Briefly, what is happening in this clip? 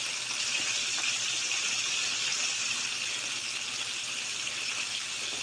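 Whole fish frying in hot oil in a steel wok, a steady sizzle.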